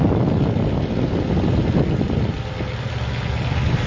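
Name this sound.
engine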